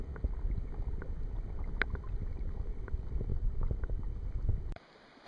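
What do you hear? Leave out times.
River water flowing.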